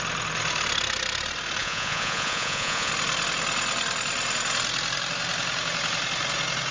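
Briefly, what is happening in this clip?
A 2000 New Holland TS100 tractor's four-cylinder turbo diesel engine idling steadily, with a thin high whine above the engine note.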